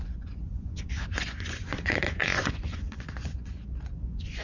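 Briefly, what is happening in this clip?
Glossy pages of a CD booklet being turned by hand.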